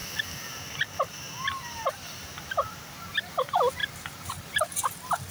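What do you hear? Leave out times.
Grey francolin giving faint, scattered short clucks and chirps, irregularly spaced.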